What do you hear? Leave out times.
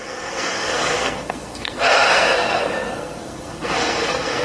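A woman breathing slowly and audibly, in through the nose and out through the mouth, while holding a deep stretch.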